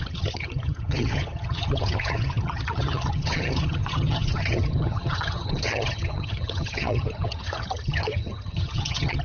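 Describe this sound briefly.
Kayak paddle strokes: water splashing and dripping off the paddle blades in irregular patters, over a steady low rumble.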